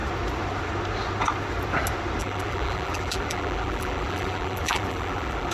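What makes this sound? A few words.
metal parts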